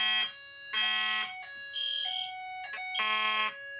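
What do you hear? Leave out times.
Fire alarm horns, a Simplex mechanical horn and an EST Genesis horn, sounding together in evenly repeating pulses: the system is in alarm from a pull station.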